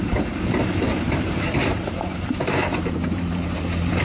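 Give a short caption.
Heavy diesel earthmoving machinery running steadily, with rock clattering and scraping over the engine noise.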